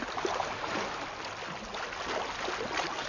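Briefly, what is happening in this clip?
Small waves lapping and splashing against shoreline rocks: a steady wash of water broken by many little irregular splashes.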